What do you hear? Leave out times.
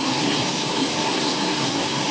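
Steady drone of an aircraft's engines and rushing air heard from inside the cabin in flight, with a constant hum running through it.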